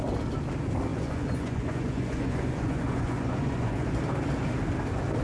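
Steady low rumble of a vehicle's engine and road noise, heard from inside the slowly moving vehicle.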